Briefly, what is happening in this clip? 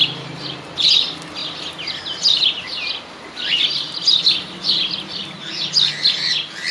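Busy chirping from a flock of house sparrows: many short, quick chirps overlapping almost without a break, some sliding down in pitch.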